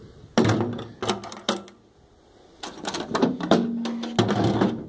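Steel military ammo cans clanking and scraping against each other as they are shifted and set side by side, a series of sharp metallic knocks with brief ringing.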